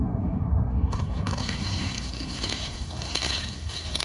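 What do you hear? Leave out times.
Water jetting from the Vario lance of a Karcher K5 Compact pressure washer.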